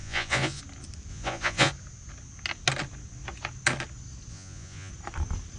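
Hard clicks and taps of mangrove horn snail shells being picked off a tree trunk and dropped into a plastic bottle, about ten at irregular intervals.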